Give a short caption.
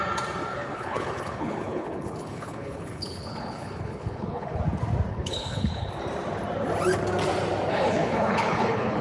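Badminton doubles rally: sharp, irregular racket-on-shuttlecock hits and short squeaks of court shoes on the court mat, echoing in a large hall, over a background of voices.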